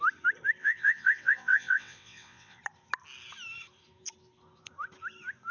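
Rose-ringed parakeet chirping: a quick run of about ten short rising chirps, about five a second, then a few clicks, then a second shorter run of about five chirps near the end.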